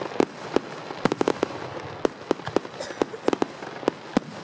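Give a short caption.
Aerial fireworks display.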